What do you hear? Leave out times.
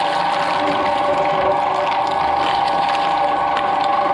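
Twin-shaft shredder running with a steady, loud whine from its drive, its toothed cutter shafts chewing through green papaya with scattered crunches and crackles.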